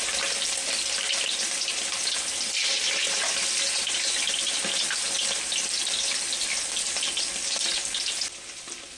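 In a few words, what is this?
frying oil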